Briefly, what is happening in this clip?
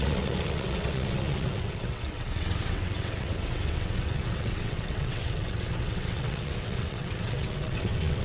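Heavily loaded light dump truck's engine running slowly as the truck crawls down a steep, rutted dirt track.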